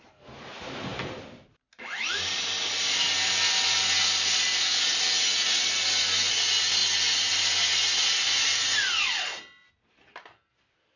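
Handheld circular saw cutting through a plywood sheet along a straight-edge guide. The motor whines up about two seconds in, cuts steadily for about seven seconds, then winds down and stops, followed by a couple of faint knocks.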